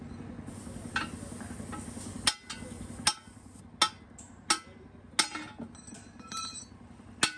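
Hand hammer striking a steel tyre lever against a truck wheel's steel rim: about six sharp metallic clanks with ringing, at uneven intervals, starting about two seconds in.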